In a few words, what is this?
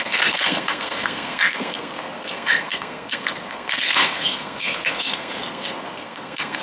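paper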